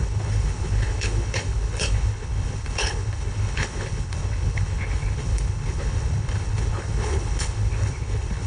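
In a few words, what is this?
tweezers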